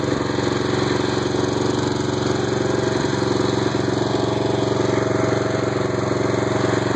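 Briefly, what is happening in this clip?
Engine of a Snapper riding mower, converted for off-road use, running steadily at a constant speed.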